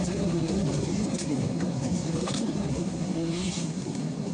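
Steady low cabin rumble of an Airbus A320-200 with its engines at idle, heard from inside the cabin as it rolls slowly into the stand. The rumble fades gradually as the engines wind down, with a couple of faint clicks and a short hiss near the end.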